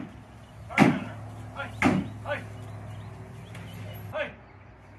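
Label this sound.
livestock gate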